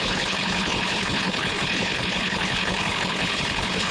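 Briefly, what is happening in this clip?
Ford 7.3 Powerstroke V8 turbodiesel idling with its valve covers off, the injectors and rocker gear exposed. It is firing on all eight cylinders now that the injector driver module has been replaced.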